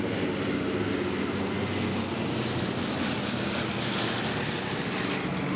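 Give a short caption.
Wright Cyclone radial piston engines of a B-17 Flying Fortress droning as it flies low overhead.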